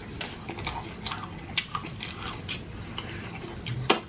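Close-miked chewing of greasy fried chicken: wet, irregular smacking and clicking mouth sounds, with a louder smack just after three and a half seconds in.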